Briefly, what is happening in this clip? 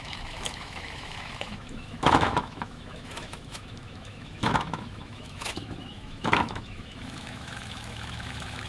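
Water trickling and pouring steadily, with several sharp knocks or clatters along the way.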